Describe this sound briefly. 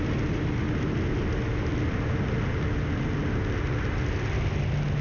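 Carbon-Z Cessna 150 RC floatplane in flight, heard from its onboard camera: the electric motor and propeller run steadily under heavy wind rush over the microphone.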